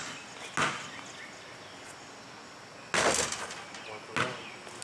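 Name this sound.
basketball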